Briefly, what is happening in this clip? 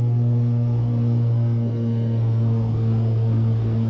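Cabin drone of a Piper PA-31's twin piston engines and propellers in cruise: a loud, steady low hum with overtones that pulse in a slow beat.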